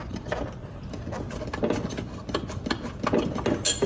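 Hand ratchet with a T40 Torx bit clicking in short spells as it backs out the bolts of a hatch-strut bracket. The clicks are light at first and grow louder and sharper in the second half.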